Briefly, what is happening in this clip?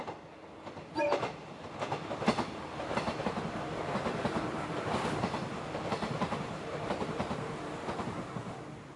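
JR 115 series six-car electric train approaching and passing. Rail-joint clicks come louder and closer together.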